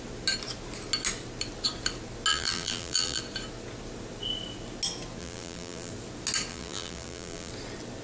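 Metal spoon clinking and scraping against ceramic dishes as scrambled egg is scooped from a bowl onto a plate: a quick run of light taps at first, then two more single clinks.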